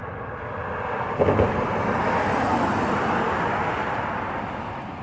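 A road vehicle driving past, its tyre and engine noise swelling to a peak and fading away, with a thump about one and a half seconds in.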